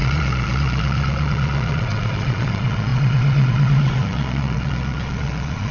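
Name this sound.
pickup truck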